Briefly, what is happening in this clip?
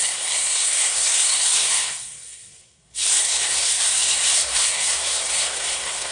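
Metal melting furnace running with a steady hiss during an aluminum melt.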